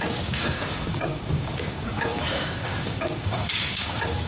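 Sharp, evenly spaced ticking, about two ticks a second, over a low steady hum.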